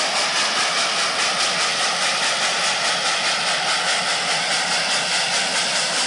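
Reading & Northern 4-6-2 steam locomotive No. 425 running at speed, its exhaust beating in a fast, even rhythm under a loud, steady rush of wind and road noise from the car pacing it.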